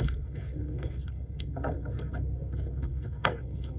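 Paper being handled and creased by hand: soft rustles and small clicks, the sharpest about three seconds in.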